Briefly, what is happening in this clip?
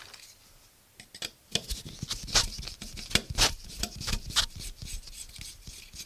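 Hands taking apart a plastic USB wall socket: sharp clicks and snaps as the plastic faceplate is pried off.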